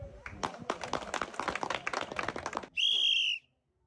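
Brisk clapping for about two seconds, then one short, loud, steady blast of a referee's whistle that cuts off suddenly.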